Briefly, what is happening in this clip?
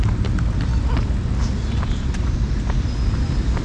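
Outdoor ambience on a walk: a steady low rumble, with people's voices in the background, frequent light clicks, and a few faint short high chirps.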